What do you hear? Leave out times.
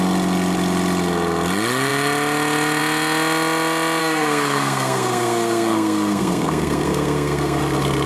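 Portable fire pump's engine running at high revs while pumping water through the attack hoses.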